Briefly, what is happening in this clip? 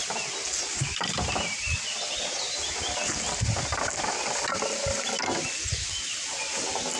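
A small ball rolling and rattling along a wooden-plank marble run, with sharp knocks as it hits the rails and drops from one plank onto the next.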